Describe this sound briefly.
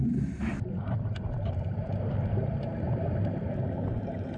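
Muffled underwater sound through a camera housing: a diver's scuba regulator breathing.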